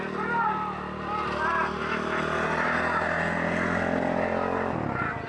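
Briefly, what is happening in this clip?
A motor vehicle running by.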